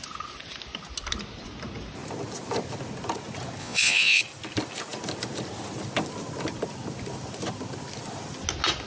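Light metallic ticks and clicks of a Torx screwdriver turning out and lifting the loosened screws from the lid of a diesel fuel filter housing. Two sharper clicks stand out, one about three and a half seconds in and one about eight and a half seconds in.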